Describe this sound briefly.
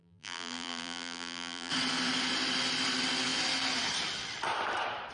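Electric linear actuator of a boat's surf-wake trim tab running as it drives the tab out to its deployed position.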